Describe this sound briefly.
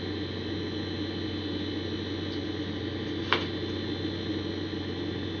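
Steady hiss and hum from a webcam microphone, with a few sharp clicks and taps from small packaged items being handled.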